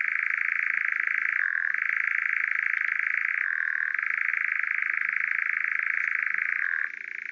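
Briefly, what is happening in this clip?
European nightjar churring.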